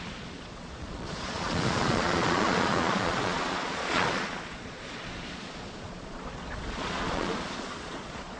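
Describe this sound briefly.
Sea waves breaking and washing up a beach.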